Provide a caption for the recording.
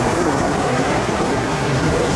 Soundscapes > Nature
waves - sandspit - 12.10.25
Choppy waves breaking on a sandy shore.
ocean, beach, sea